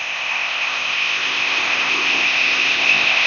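Electric polishing machine running steadily at low speed with a pad, spreading a silica-based ceramic coating on car paint; a continuous whirring whine that grows gradually louder.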